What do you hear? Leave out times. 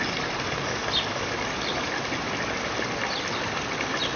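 A stream running steadily, an even rush of water with a few short high chirps over it.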